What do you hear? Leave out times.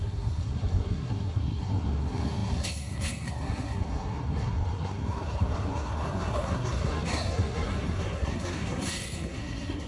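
Freight train cars rolling past close by: a steady heavy rumble of steel wheels on rail.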